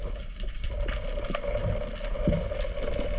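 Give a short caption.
Water sloshing and gurgling around the microphone, with a steady low rumble and scattered knocks and clicks.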